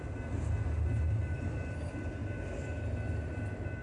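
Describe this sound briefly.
Train rolling by: a steady low rumble of wheels on the rails, with a thin steady high-pitched tone over it.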